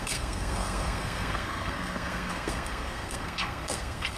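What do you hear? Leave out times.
A vehicle engine running with a steady low hum.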